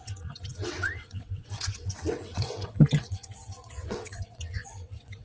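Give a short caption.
Mother cat chewing and licking at the wet afterbirth of her newborn kitten.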